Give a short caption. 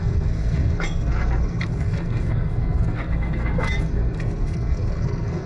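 Scattered light metal clinks and taps of bolts and a wrench as a suspension mounting plate is bolted up under a motorhome's frame, over a steady low rumble.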